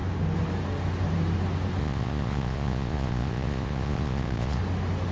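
Steady, loud background noise with a constant low hum and no speech, with a brief click right at the start.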